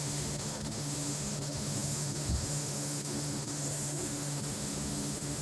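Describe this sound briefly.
Hissing of Mothers Back to Black trim cleaner being sprayed and worked by hand onto the plastic underside of a car hood.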